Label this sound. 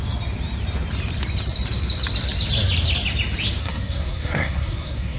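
bird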